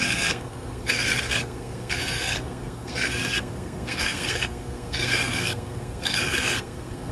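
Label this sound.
pottery rib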